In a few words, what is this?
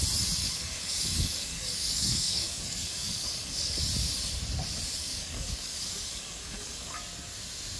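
steam locomotive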